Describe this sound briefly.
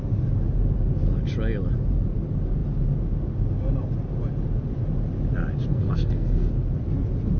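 Steady low rumble of a car's engine, tyres and wind heard from inside the cabin while driving.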